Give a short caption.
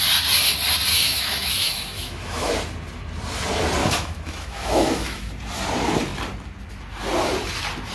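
Hand scrub brush scrubbing a wet, lathered rug, fast and steadily, with the bristles rubbing through the soapy pile.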